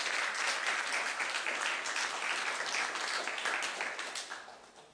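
Audience applauding, a dense clatter of many hands clapping that dies away near the end.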